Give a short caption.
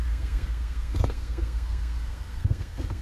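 Scattered clicks and knocks of hands and a tool on the bare plastic frame and trim of a stripped-down SUV center console, over a steady low rumble.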